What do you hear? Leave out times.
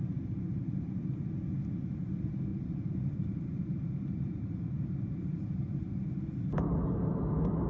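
Jet airliner in cruising flight: a steady roar of engines and rushing air.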